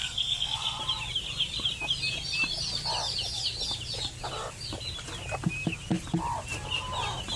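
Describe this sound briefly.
Chickens clucking now and then over a steady, rapid high-pitched chirring.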